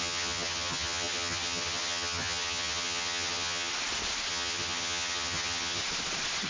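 Steady rain falling, with a few sharp knocks near the end.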